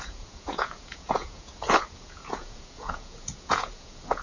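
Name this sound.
footsteps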